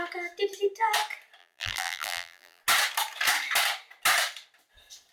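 Toy foam-dart blasters firing, a quick string of about half a dozen sharp snapping shots over two or three seconds.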